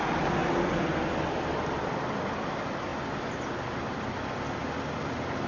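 Steady road traffic noise, the engines of vehicles on the road running.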